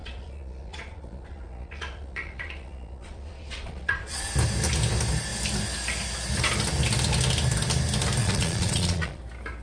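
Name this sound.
kitchen sink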